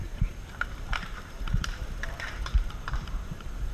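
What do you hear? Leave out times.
Scattered sharp clicks from a group of road bicycles setting off at walking pace, with cycling cleats clipping into pedals, over a steady low rumble.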